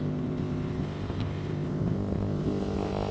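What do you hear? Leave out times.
Several motorcycles pass in turn and pull away.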